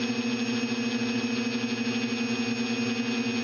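TBS Discovery quadcopter's electric motors and propellers running at a steady cruise, an even, unbroken hum as heard from the onboard camera.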